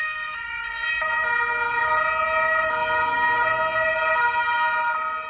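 Police vehicle sirens sounding loud and steady, their several tones changing slightly about every second.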